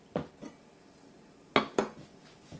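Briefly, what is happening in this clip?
A metal fork scraping and clinking against a stainless steel saucepan as it fluffs cooked couscous, in irregular sharp clinks and short scraping runs.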